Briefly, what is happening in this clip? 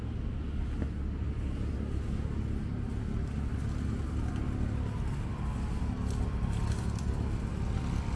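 A motor vehicle's engine running.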